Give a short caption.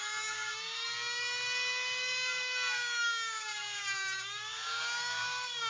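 Dremel rotary tool with a cut-off wheel running at a high whine, its pitch sagging under load as the wheel grinds slots into steel badge rivets, with a grinding hiss.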